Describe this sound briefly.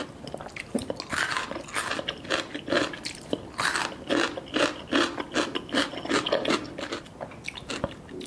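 Close-miked chewing and eating of spicy seafood noodle soft tofu stew, with many short wet mouth clicks and smacks. There are denser, louder stretches of eating a few times.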